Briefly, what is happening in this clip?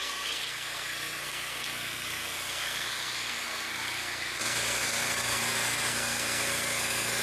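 Turbosawmill M12 Warrior swingblade sawmill running, its engine driving the circular blade as it saws through a log.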